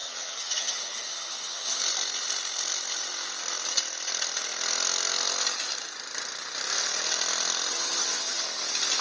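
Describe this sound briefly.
Small engine of a homemade two-wheel-drive motorcycle running and revving up and down as it rides through snow.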